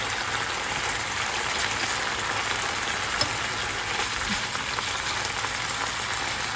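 Chicken pieces frying in a pan with garlic and soy sauce, sizzling steadily.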